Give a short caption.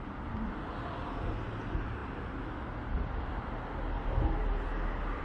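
City street ambience with road traffic, several vehicles passing, their sound swelling and fading a few times over a steady low rumble.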